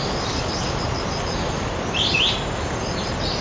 Ponso no Tao, Taitung County - Birds singing
Birds singing, In the woods, Wind
Zoom H2n MS +XY